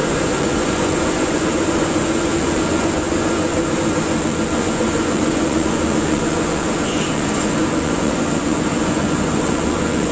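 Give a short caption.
Running noise inside the motor car of an EN57 electric multiple unit at speed: steady rumble of wheels on rail, with the hum of the traction motors and gearing underneath.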